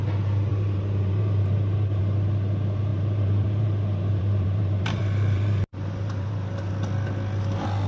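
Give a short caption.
Nespresso Krups Inissia coffee machine's pump running with a steady hum, pushing descaling solution through the machine so that it trickles from the spout into a container.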